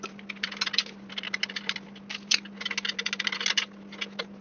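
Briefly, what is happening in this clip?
Small clicks, taps and scrapes of a black-knobbed handle screw being threaded by hand into a pressure washer's metal frame.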